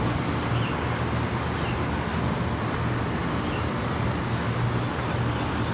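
City street ambience: a steady low hum of traffic.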